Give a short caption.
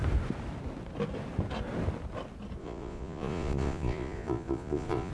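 Large steel palette knife scraping and tapping on the palette while mixing thick oil paint.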